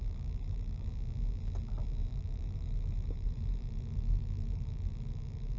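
Car driving slowly, heard from inside the cabin: a steady low rumble of engine and road noise, with a few faint knocks about two and three seconds in.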